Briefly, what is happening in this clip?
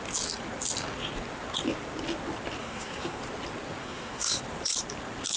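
Crunchy food being bitten and chewed close to the microphone: a quick run of sharp crunches, a few softer chews, a pause.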